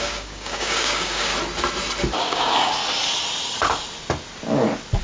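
Wool coat and its lining fabric rustling and swishing as they are handled and turned out, with a few light knocks near the end.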